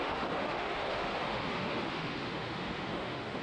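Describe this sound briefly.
Surf on the film soundtrack.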